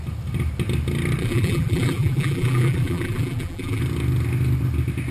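Vehicle engine idling steadily; it gets a little louder about half a second in, with some rattling over it.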